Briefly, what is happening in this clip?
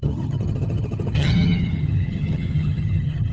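Mercury Pro XS 250 hp four-stroke V8 outboard, brand new and being run in, running steadily under way with a rush of wind and spray.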